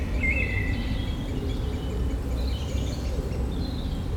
Lasne, Belgique - In the woods
Recording of the birds in the woods. The bird is a European Robin.